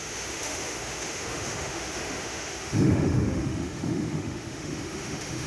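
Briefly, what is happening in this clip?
Heavy rain falling steadily, with two peals of thunder.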